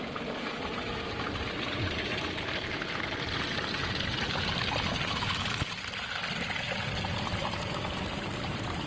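Small waterfall splashing, recorded up close: a thin stream of water falling and trickling over sticks and mossy rock, steady, with a brief dip in level about five and a half seconds in.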